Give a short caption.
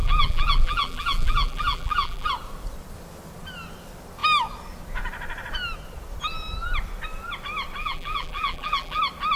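Gulls calling.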